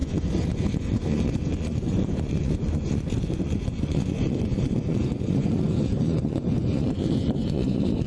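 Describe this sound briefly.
Wind buffeting a helmet-mounted action camera's microphone on a moving motorcycle: a steady, loud, low rush with no breaks.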